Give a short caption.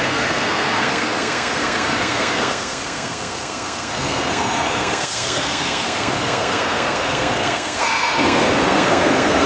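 Loud, steady running noise of packing machinery on a concrete roof tile line, where a film-hooding machine pulls a plastic hood down over a stacked pallet of tiles.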